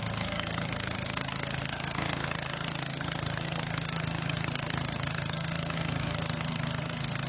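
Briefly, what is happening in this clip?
Small garden tractor engine running hard and steady under load while dragging a weight transfer sled in a pull.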